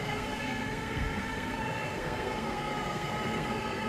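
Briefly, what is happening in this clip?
A vacuum motor, as on a carpet or upholstery cleaning machine, running with a steady whine.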